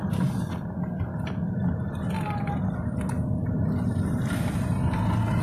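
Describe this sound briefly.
Inside a car driving slowly: a steady low rumble of engine and tyres, with a few sharp knocks and rattles.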